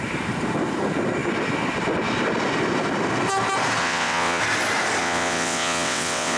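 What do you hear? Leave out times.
A container freight train running past with a low clatter of wagons.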